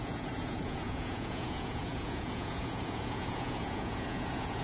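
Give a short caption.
Claas Lexion combine harvester running steadily while cutting and threshing rapeseed, a dense even mechanical noise with a thin high whine.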